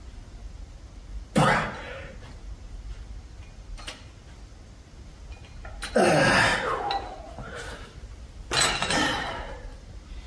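A man's hard exhales and grunts during dumbbell front raises: three breathy efforts a few seconds apart, the loudest a strained groan falling in pitch about five and a half seconds in. There is a faint knock near the end.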